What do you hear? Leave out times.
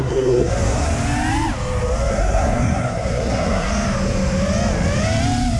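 5-inch FPV racing quadcopter's brushless motors and three-blade props whining, the pitch rising and falling with the throttle.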